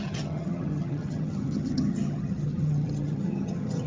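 A Ford Mustang's engine running, heard as a steady low drone that swells slightly about two seconds in. Soft rubbing of a cloth on the phonograph reproducer's mica sits faintly over it.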